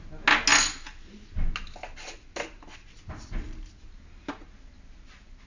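Kitchen utensils and containers handled on a countertop: a loud scrape or rustle about half a second in, a knock near two seconds, then scattered light clicks and taps.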